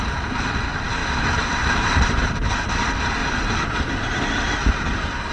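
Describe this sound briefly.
Strong wind blowing across the microphone as a steady, dense rumble, with a faint steady high whine over it and a few sharp knocks scattered through.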